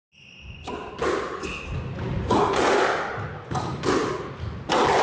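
A squash ball being struck and hitting the walls of the court: a string of sharp, echoing hits, several in close pairs, the loudest near the end. Short high squeaks come near the start.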